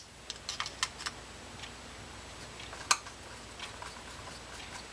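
A few faint, scattered small metal ticks as a screwdriver turns and seats the small screws in a Penn Slammer 260 spinning-reel spool's drag assembly; the clearest tick comes about three seconds in. A low steady hum runs underneath.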